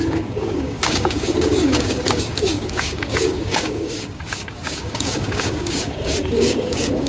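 Pigeons cooing steadily in the loft, with a few short, sharp spritzes from a hand trigger-spray bottle partway through.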